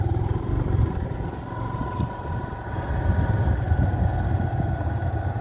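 Small motorcycle engine running steadily at low revs, a continuous low rumble.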